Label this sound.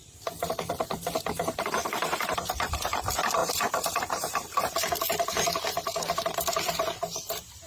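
fishing reel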